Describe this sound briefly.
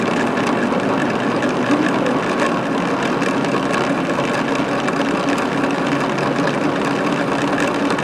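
Jet airliner engines running: a steady rush of engine noise with low tones that slowly rise and shift in pitch.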